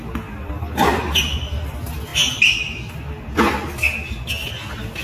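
Tennis balls struck by rackets on a hard court: several sharp pops, the loudest about two and a half seconds in, some followed by a brief high ring.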